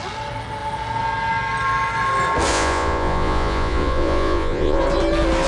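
Formula One car engine sound: a steady hum, a loud whoosh about two and a half seconds in, then the engine accelerating, its pitch climbing and dropping back several times as it shifts up through the gears.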